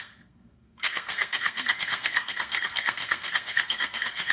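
Ice rattling inside a stainless steel cocktail shaker shaken hard by hand: a rapid, even rattle of many strokes a second that starts about a second in.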